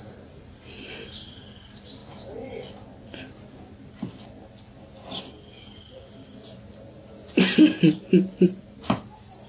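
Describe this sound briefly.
Steady, high-pitched insect trill with a fast pulse, the continuous chirping of a cricket-like insect.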